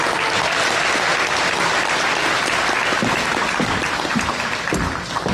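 Audience applauding, dense clapping that thins out and fades near the end, with a few low thumps as it dies away.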